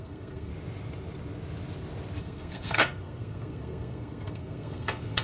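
A few short clicks from a hand-held spring-loaded desoldering pump being handled, the loudest about halfway through and a quick run of small clicks near the end, over a steady low hum.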